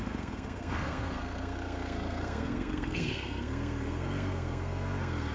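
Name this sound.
dirt bike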